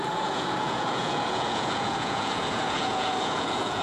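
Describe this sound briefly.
Boeing 777-300ER's twin GE90-115B turbofans at takeoff thrust during climb-out: a steady jet roar with a whine that slowly falls in pitch as the aircraft draws away.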